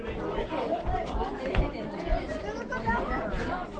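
Chatter of several people talking at once, voices overlapping with no one voice standing out.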